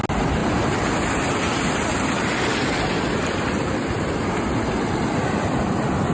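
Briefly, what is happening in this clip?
Ocean surf washing up the beach.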